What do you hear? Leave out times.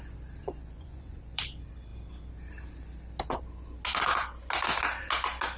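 Silicone pop-it fidget toys pressed with the fingers, the bubbles popping through with sharp little clicks.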